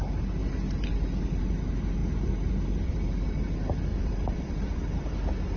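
Steady low rumble inside a car's cabin, with a few faint clicks about a second in and again past the middle.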